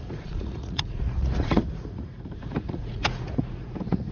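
A few sharp clicks and knocks over a steady low rumble: fishing gear being handled aboard a kayak.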